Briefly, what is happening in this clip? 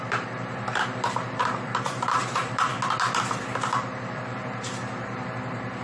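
Thick guacamole being scraped and tipped out of a plastic Magic Bullet blender cup into a bowl: irregular runs of small clicks and taps, in two bouts, over a steady low hum.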